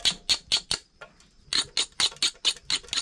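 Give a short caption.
A pestle pounding in a small mortar: a quick run of sharp knocks, a short pause.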